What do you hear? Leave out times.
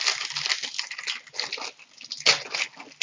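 Plastic wrapper of a 15-16 Upper Deck SP Game Used hockey card pack crinkling and tearing as it is ripped open by hand, in a run of uneven rustling bursts.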